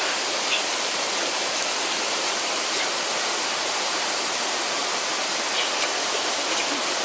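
Steady rush of a waterfall and stream, getting a little louder near the end.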